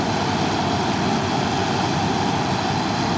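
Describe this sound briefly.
Massey Ferguson 7274 Cerea combine harvester running steadily under load while cutting and threshing spring barley. Its diesel engine and threshing machinery make an even mechanical drone with faint steady tones over it.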